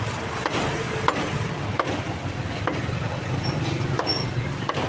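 Cleaver chopping roast pork with crispy skin on a wooden chopping block: a series of sharp chops, roughly one a second, over a steady background rumble.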